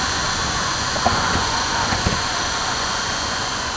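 Steady road and wind noise of a car travelling at highway speed, heard from a moving vehicle, with a few faint ticks in the middle.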